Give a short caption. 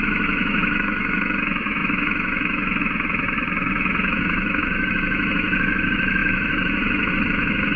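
BMW GS Adventure motorcycle's boxer-twin engine running steadily at low speed on a dirt track.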